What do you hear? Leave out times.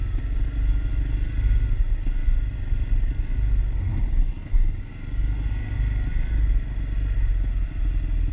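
Kawasaki KLX 300 dirt bike's single-cylinder four-stroke engine running under way, heard from the rider's seat, its pitch rising and falling with the throttle.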